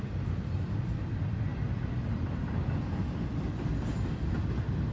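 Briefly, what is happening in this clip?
Double-stack intermodal freight train's well cars rolling past at steady speed: steady wheel-on-rail noise, heaviest in the low end, with scattered clicks of the wheels.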